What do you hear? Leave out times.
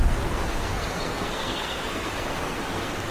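Outdoor ambience.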